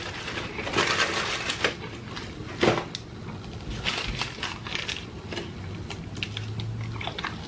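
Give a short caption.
Close-miked chewing of fried chicken and french fries, with a few louder bursts of paper rustling as food is taken from the box and the fry sleeve.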